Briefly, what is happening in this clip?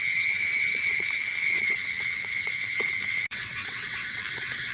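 Dense chorus of frogs calling without a break, a steady high trill, as after heavy rain.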